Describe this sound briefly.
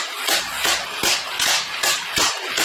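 12-volt egg-beater style impact wrench hammering a tight bolt loose, played at double speed.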